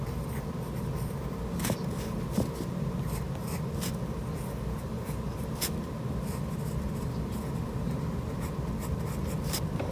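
Pencil lead scratching faintly on paper as lines are drawn, with a couple of sharp clicks about one and a half seconds in.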